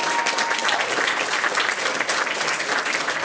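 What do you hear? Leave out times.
A crowd of people applauding, many hands clapping together steadily.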